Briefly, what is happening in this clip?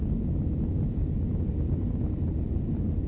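Jet airliner cabin noise during the climb just after takeoff: the engines at climb thrust and the rushing air give a loud, steady low rumble heard from a window seat over the wing.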